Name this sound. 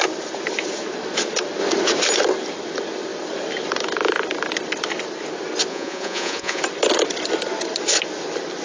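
rubber mallet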